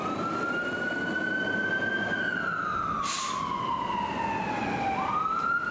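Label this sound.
fire engine siren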